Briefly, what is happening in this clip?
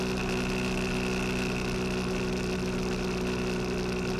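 Motorcycle engine heard from the rider's seat, running at steady revs with wind rumble on the microphone.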